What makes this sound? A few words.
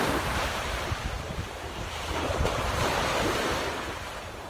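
ocean waves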